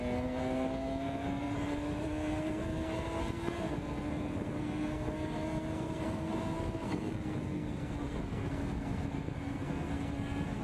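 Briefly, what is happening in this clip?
Yamaha R6 sportbike's inline-four engine running under way, heard from the bike.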